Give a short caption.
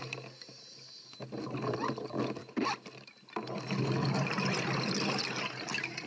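Scuba diver breathing underwater through a regulator.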